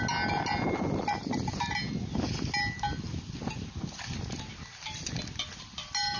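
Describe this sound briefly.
A sheep's neck bell (cencerro) clanking on and off as the sheep move.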